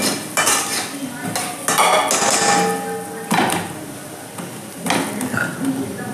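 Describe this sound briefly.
Metal ladle stirring and scraping in a steel kadai, with repeated short clinks against the pan's rim.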